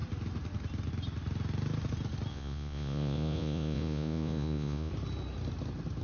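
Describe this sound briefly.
Dirt bike engine running under the rider, heard from the saddle in traffic.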